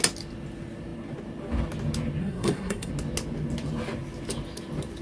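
Hands working electrical tape onto a 3D-printed plastic tank body: scattered small clicks and rubbing, with a cluster of clicks right at the start, over a faint steady hum.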